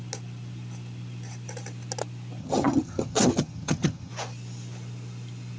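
A handful of light clicks and knocks from the phone bumping and scraping against the turtle tank's frame and glass, bunched about two and a half to four seconds in, over a faint, steady low hum.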